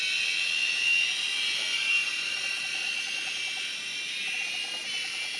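Kyosho EGG mini RC helicopter's small electric motor and rotor whining steadily in flight. The whine is high-pitched and wavers slightly in pitch.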